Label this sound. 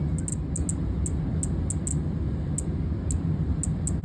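cicada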